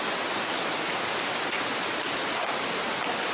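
Steady hiss of background noise, with a few faint, short light clicks about one and a half to three seconds in.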